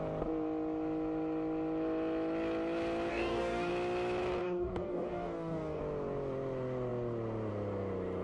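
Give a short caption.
BMW G80 M3's twin-turbo 3.0-litre inline-six engine and exhaust, with a non-resonated midpipe, running hard on track. The pitch rises and falls with throttle and gear changes.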